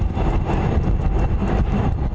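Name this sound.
freight train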